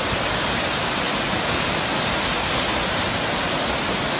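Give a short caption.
Waterfall plunging onto rocks into a pool: a steady rush of falling water, filling the whole sound with no break.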